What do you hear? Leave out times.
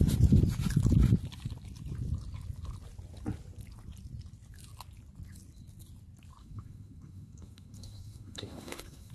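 Chihuahuas and a husky biting and chewing raw green vegetable stalks held out by hand, with scattered crisp crunches and clicks.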